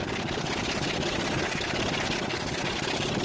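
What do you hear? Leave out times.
Class 26 diesel locomotive's Sulzer 6LDA28 six-cylinder engine working hard under power, heard from an open window of the coach behind it, a loud, steady thrash.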